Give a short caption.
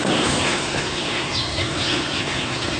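Hooves of a palomino gelding striking and scuffing in deep arena sand under a rider as it moves and comes to a stop.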